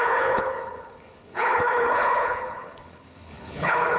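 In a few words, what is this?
dog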